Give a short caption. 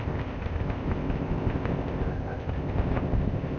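Wind buffeting an action camera's microphone while riding a mountain bike.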